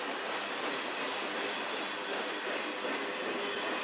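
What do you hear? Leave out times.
Freight cars of a passing manifest train rolling by at close range: steady wheel-on-rail noise.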